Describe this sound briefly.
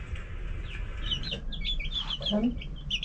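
A hen and young chickens cheeping.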